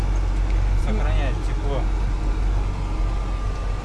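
Ural M truck's YaMZ-536 diesel engine running, heard inside the cab while driving as a steady low drone.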